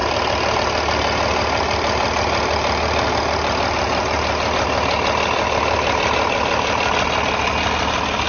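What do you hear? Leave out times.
Cummins N14 'red top' inline-six diesel truck engine idling steadily at an even speed.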